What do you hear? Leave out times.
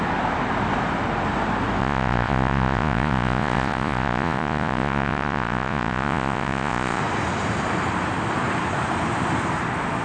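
1979 Dodge Li'l Red Express pickup's 360 V8 running as the truck drives slowly past through its vertical exhaust stacks.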